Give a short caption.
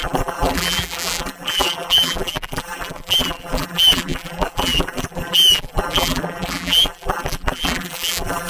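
Backyard consumer aerial fireworks going off in rapid, overlapping succession: dense bangs and crackling with no pause. Short high chirps recur throughout.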